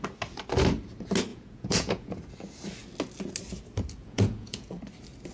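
Trading cards and clear plastic card holders being handled: a string of irregular sharp clicks and brief plastic rustles.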